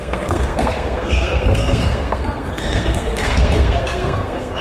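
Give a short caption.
Badminton play in a large, echoing sports hall: repeated sharp racket strikes on shuttlecocks and footfalls on the hall floor, over indistinct background voices.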